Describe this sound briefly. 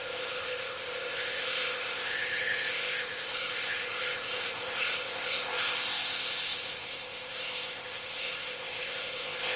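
Sandblaster nozzle hissing steadily inside a blast cabinet, firing fine glass-bead media to strip rust and corrosion from a cast-metal lighter part.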